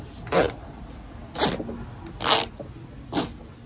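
A plush kitty-shaped hand sanitizer holder handled and squeezed right at the microphone, making four short soft rustling scratches about a second apart.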